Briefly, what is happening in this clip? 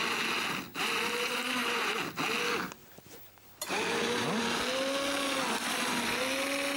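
Hand-held immersion blender puréeing a pot of beetroot soup: a steady motor whine whose pitch dips and wavers.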